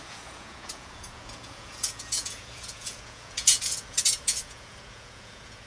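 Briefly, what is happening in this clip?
Metal rods and cross-bars of a HITAKI fire-pit stand clinking and knocking together as its frame is taken apart: a few sharp clinks in small bunches.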